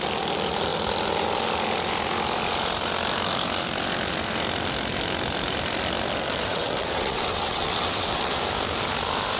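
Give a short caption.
Motorcycle engine running steadily while riding, with rushing wind and road noise.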